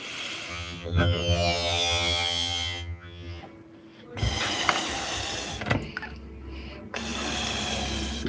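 Breath blown by mouth into glitter punch balloons in three long puffs with short pauses between. There is a single thump about a second in.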